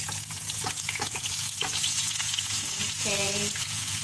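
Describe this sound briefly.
Chopped onion tipped off a wooden board into hot oil in a frying pan.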